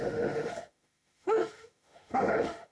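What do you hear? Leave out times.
English Mastiff grumbling and growling in protest at being pulled off the bed: a run of drawn-out vocal grumbles.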